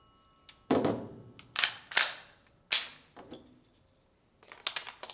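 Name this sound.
airsoft rifle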